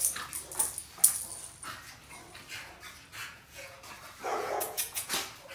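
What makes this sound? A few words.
dog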